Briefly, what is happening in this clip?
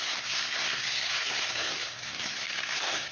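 Tissue paper and a plastic mailer bag rustling and crinkling as they are handled and pulled out of a cardboard box.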